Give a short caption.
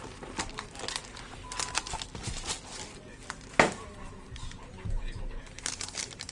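Plastic wrapping on a trading-card box and foil card packs being torn open and crinkled, in several bursts of tearing.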